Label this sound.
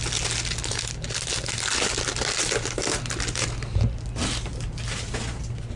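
card pack wrapper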